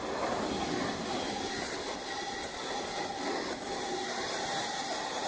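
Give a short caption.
JR West Biwako Line local electric train passing close by at speed.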